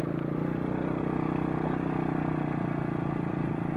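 Small motorcycle engine running at a steady speed while riding, its note holding even pitch throughout, with road and wind noise over it.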